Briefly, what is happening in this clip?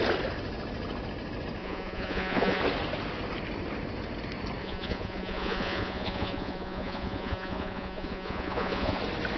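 Steady outdoor riverside background noise.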